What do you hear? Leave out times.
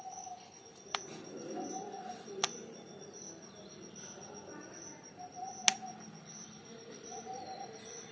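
Sharp single clicks from an Alexandrine parakeet's beak, about seven, spaced unevenly, as it works at seed and corn kernels. Behind them runs a steady, high, pulsing chirr.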